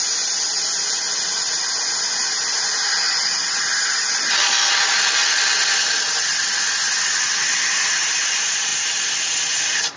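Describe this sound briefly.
Compressed shop air hissing through an AirLift venturi coolant refiller as it draws a vacuum on the engine's cooling system.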